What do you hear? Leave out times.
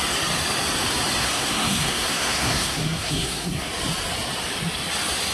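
Steam locomotive, GWR Manor-class 4-6-0 7822 Foxcote Manor, hissing steam steadily.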